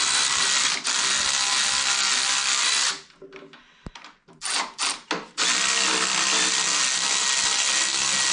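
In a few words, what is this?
cordless ratchet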